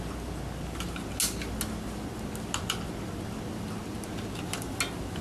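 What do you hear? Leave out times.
Scattered small clicks and taps of the plastic parts of a Shark motorized pet tool being handled as its spring is fitted back into the housing.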